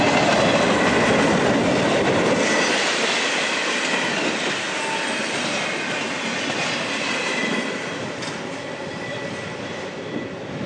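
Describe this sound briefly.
Double-stack intermodal freight cars rolling past on steel wheels over the rails, a steady loud running noise with a faint high squeal.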